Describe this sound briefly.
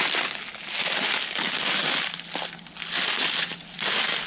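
Boots crunching and rustling through dry fallen leaves, one step after another at a walking pace.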